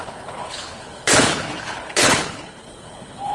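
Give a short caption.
12-gauge shotguns firing at skeet doubles.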